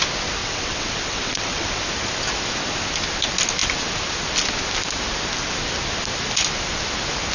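Computer keyboard keys tapped in scattered light clicks, with a short quick run of keystrokes about halfway through.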